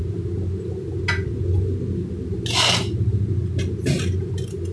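Kitchen knife shaving the skin off a raw green mango: a few short scraping strokes, the loudest about three seconds in, over a steady low hum.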